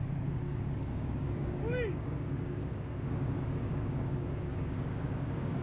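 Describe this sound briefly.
Steady low drone of a ship's engine and propeller under way, mixed with the rush of the churned wake water along the stern.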